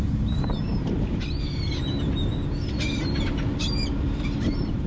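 Shrimp trawler's engine running steadily, with many seabirds calling over the boat in short, high chirps and squawks, several overlapping.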